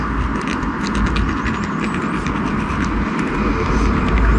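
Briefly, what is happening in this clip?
Steady background noise with a low rumble and hum, with faint short high ticks and chirps scattered through it.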